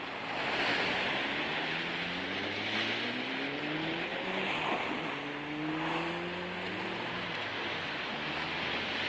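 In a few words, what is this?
sea waves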